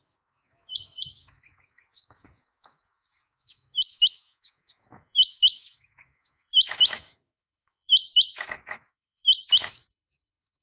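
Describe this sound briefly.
Rain quail calling.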